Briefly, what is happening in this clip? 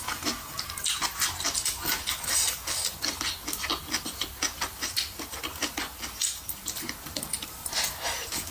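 Close-miked eating sounds: irregular wet chewing, crunching and lip smacks as a mouthful of bean sprouts, greens and braised pork belly is chewed.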